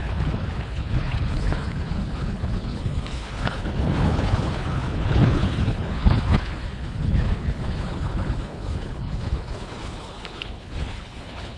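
Wind rushing over the camera microphone while skiing downhill, rising and falling with speed, mixed with the hiss and scrape of skis carving on packed snow.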